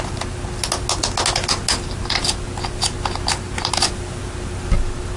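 Thin metal spatula scraping and clicking against the inside of a plastic lipstick tube as the lipstick is dug out: a quick, irregular run of sharp clicks for about three seconds. A soft low thud follows near the end.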